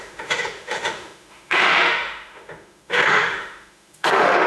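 Metal handling sounds as the arbor nut and outer flange come off a bench grinder's shaft and are set down on the bench. They come as three louder scraping, rattling sounds, each starting sharply and fading over about half a second, with a few lighter clicks before them.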